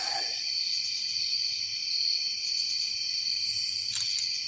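Night insect chorus: a steady high-pitched trilling at several pitches at once, with no break.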